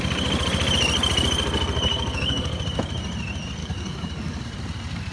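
Bamboo train (norry) engine running with a rapid low pulsing, a high wavering whine over it and a single click about two and a half seconds in.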